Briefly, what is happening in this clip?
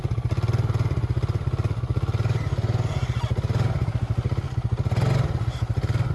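Honda ATV's single-cylinder engine running as the quad climbs out of shallow floodwater.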